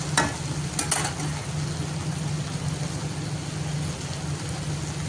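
Besan-coated okra frying in oil in a kadai with a soft steady sizzle over a low hum, and a metal spatula clicking against the pan twice, about half a second and just over half a second in.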